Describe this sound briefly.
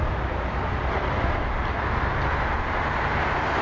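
Steady road traffic noise.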